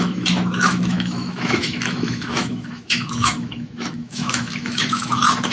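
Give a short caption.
Snow crab legs being cracked open and eaten: repeated sharp shell cracks and crunches mixed with chewing.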